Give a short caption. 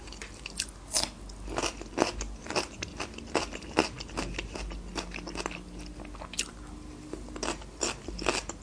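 Close-miked chewing of a mouthful of meat-stuffed bell pepper: many short, irregular wet clicks and smacks of the mouth and teeth.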